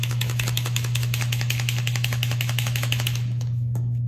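Mixing ball rattling inside a POSCA paint marker as it is shaken hard to mix the paint before first use. It makes a fast run of sharp clicks, about eight to ten a second, that stops about three and a half seconds in.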